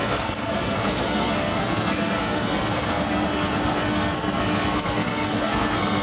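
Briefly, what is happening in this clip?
Steady running noise of a train travelling at speed, heard from inside at the front, with a constant hum under a wide rushing noise.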